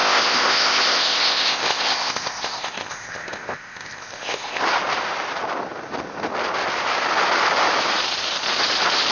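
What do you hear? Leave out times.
Motorcycle ride recorded on a bike-mounted camera.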